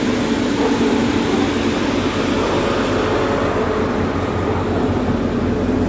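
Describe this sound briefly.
City square street noise with a steady mechanical hum from traffic or machinery.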